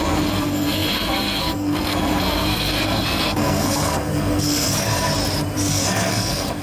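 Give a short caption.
A wood lathe spinning an apple-wood vase blank while a hand-held turning tool cuts its face and centre opening: a continuous scraping, rasping cut that rises and falls as the tool works, over the lathe's steady hum.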